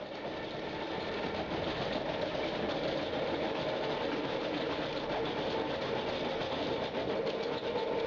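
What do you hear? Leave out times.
Roadheader's rotating cutting head grinding into the face, a dense, continuous grinding clatter over a steady machine hum.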